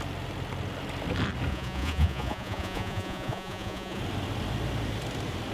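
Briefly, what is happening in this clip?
Range Rover Sport's engine working up a rocky dirt slope in low-range four-wheel drive, the revs rising and falling in repeated surges, with tyres crunching and clicking over loose stones and gravel.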